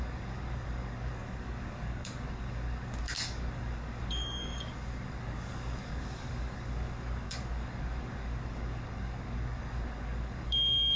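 Keto-Mojo blood glucose meter beeping twice: a short high beep about four and a half seconds in, and a louder one near the end as the reading comes up. A few sharp clicks come earlier, over a steady low hum.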